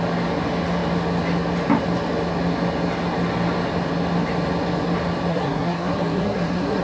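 Steady low mechanical hum over a constant background rumble, with a single short knock about two seconds in.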